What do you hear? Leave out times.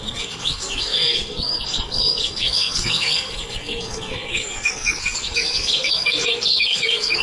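Songbird chorus.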